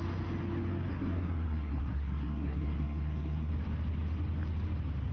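Steady low engine hum of a vehicle running, with a faint held tone that dips slightly in pitch about two seconds in.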